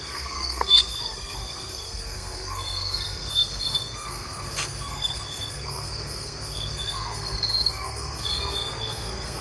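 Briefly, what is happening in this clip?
Spotted deer (chital) alarm calls.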